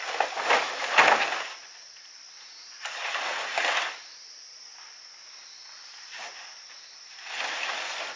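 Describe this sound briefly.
Long bamboo poles rustling and scraping through dry leaves as they are slid down a slope, in three rushes, the first the loudest; later come scattered light footsteps and knocks. A steady high insect buzz runs underneath.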